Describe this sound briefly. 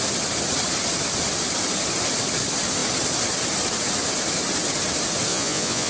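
Loud, steady rush of white water from the Chalakudy River's rapids at Vazhachal Falls, running high and pouring over rocks.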